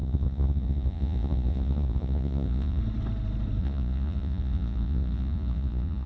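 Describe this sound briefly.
Wind rushing over the microphone and the road and engine noise of a motorcycle ridden at speed, steady throughout.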